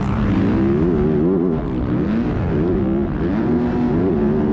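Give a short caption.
Motocross bike's engine heard from the rider's helmet, revving up and falling back again and again as the rider accelerates, shifts and backs off around the dirt track.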